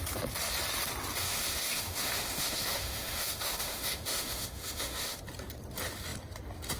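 Footsteps crunching and rustling through dry fallen leaves: irregular crackly crunches, quieter in the second half.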